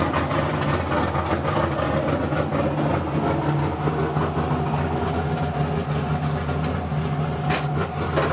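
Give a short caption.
A drift car's engine idling steadily at an even, unchanging note.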